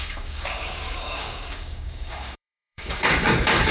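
Low-angle jack plane pushed along a shooting board, trimming end grain: two quick, loud sliding strokes near the end, after a few seconds of faint shop room tone.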